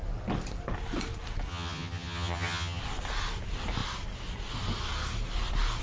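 A handheld whiteboard eraser rubbing across the board in quick, repeated back-and-forth strokes, wiping off marker writing.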